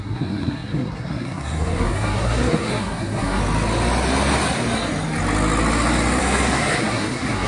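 2010 JCB 3CX backhoe loader's diesel engine pulling the machine along, getting louder about a second in as it works harder, with a brief drop near the middle before it pulls strongly again.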